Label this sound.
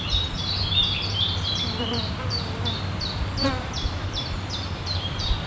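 flying insect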